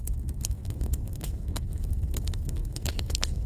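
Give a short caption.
Wood fire burning in a fireplace, crackling with irregular sharp pops and snaps over a low, steady rumble.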